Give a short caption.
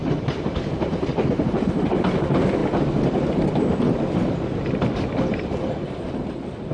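Island Line Class 483 electric train, ex-1938 London Underground tube stock, running past along the platform.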